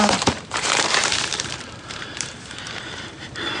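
Plastic bubble mailer crinkling as it is slit open with a knife and handled. The crinkling is densest in the first second or so, then thins to faint rustles.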